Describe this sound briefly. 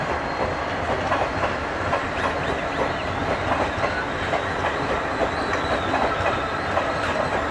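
Passenger coaches of the Mewar Superfast Express rolling past at speed, their wheels rumbling and clattering on the rails with a steady high whine of wheel on rail.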